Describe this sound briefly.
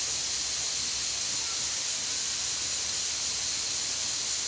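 Steady, high-pitched insect chorus, cicadas or crickets of the surrounding tropical undergrowth, droning without a break.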